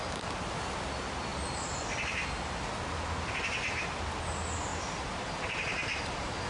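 Birds calling: a short stuttering, chattering call three times, and a brief high whistle falling in pitch twice, over a steady outdoor hiss.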